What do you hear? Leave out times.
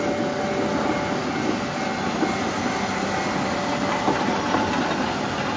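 Three coupled EF63 electric locomotives rolling slowly past at close range: a steady rumble of wheels and running gear on the rails with a faint hum.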